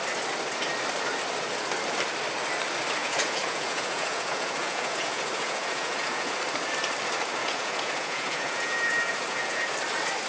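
Miniature railway train running along its track, heard from aboard: a steady running noise of wheels on rails, with occasional sharp clicks.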